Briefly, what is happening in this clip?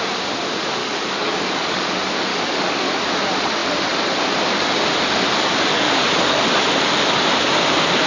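Waterfall cascading over rocks into a pool, a steady rush of falling water.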